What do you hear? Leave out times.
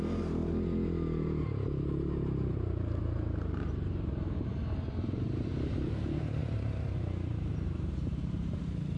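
ATV engine running under way, its pitch rising and falling as the throttle is worked.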